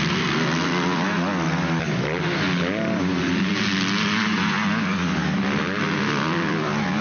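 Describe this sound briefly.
Several motocross bikes' engines revving hard through a corner, overlapping and rising and falling in pitch as riders accelerate and shift, with no break.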